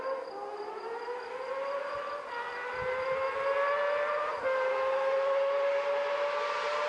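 Honda CBX 1000's inline six-cylinder engine accelerating hard: a high wail rising in pitch, dropping back briefly at each upshift (three shifts, about two seconds apart), and growing louder.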